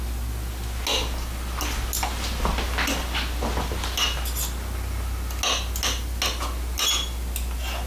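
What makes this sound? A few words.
cutlery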